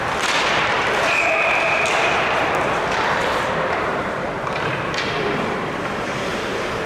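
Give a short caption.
Ice hockey rink noise: a steady arena and crowd murmur with a few sharp knocks of sticks and puck.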